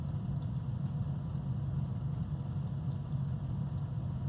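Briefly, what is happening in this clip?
Steady low mechanical hum, like a small motor running, with a faint steady high tone above it.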